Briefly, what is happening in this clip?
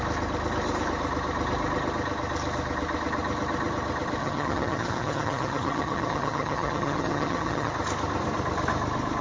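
Motorized outrigger fishing boat's engine running steadily under way, a constant unbroken drone.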